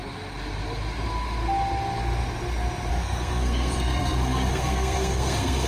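West Midlands Railway Class 196 CAF Civity diesel multiple unit running past close by along the platform. Its low rumble grows louder as it nears and draws alongside, with a few faint high squeals early on in the pass.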